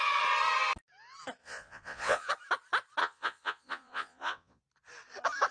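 A person laughing hard in a quick run of short 'ha' bursts, about four a second, with a short break and a second run near the end. It opens with a loud, held cry lasting about a second.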